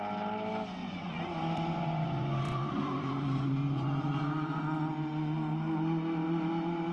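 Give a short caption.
Several historic touring race cars running at full throttle, their engines revving up and dropping back at gear changes. Their rising and falling engine notes overlap as the cars pass in a group.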